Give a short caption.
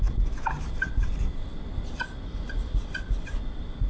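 Marker writing on a whiteboard: runs of short squeaky strokes and light taps of the tip as words are written.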